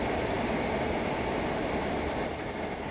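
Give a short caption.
Passenger train running past a station platform with a steady rolling rumble.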